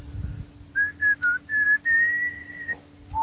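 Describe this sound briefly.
A person whistling a tune in short phrases of sliding and held notes with pauses between.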